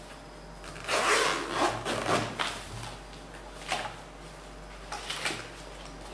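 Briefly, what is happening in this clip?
Zipper on a padded fabric tool case being pulled open.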